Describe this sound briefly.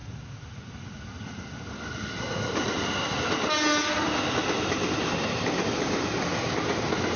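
KRL Commuter Line electric train passing close by.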